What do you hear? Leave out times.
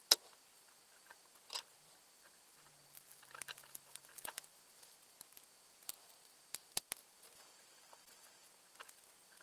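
A small power drill whirs up briefly.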